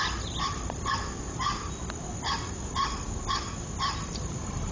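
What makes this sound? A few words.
dog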